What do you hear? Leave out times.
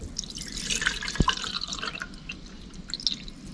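Solkadhi, a kokum and coconut-milk drink, being poured into hammered steel tumblers.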